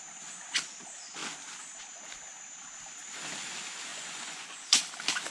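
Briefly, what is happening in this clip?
Footsteps crunching and rustling through dry leaf litter and undergrowth, with sharp snaps of twigs and branches.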